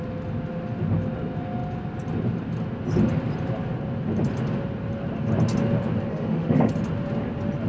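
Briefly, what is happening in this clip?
Interior running noise of a moving electric passenger train.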